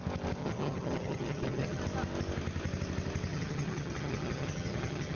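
Honda CS1 single-cylinder four-stroke engine, with a ported head, running steadily through a Norifumi Roket 4 muffler on a dirt bike. It makes an even, rapid exhaust pulse.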